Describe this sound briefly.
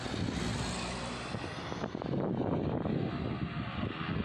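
Propeller aircraft engines running, heard as an uneven rumble mixed with wind noise on the microphone.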